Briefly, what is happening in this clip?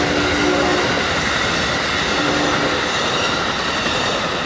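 Train horn sounding several blasts for a grade crossing, a chord of notes.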